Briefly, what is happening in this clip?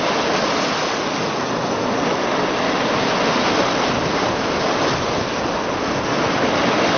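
Small freshwater lake waves breaking and washing up on a sandy, boulder-strewn shore.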